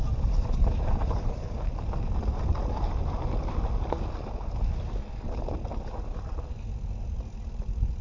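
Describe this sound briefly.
A Canyon Nerve 27.5 mountain bike ridden along a trail: wind rumbling on the helmet camera's microphone.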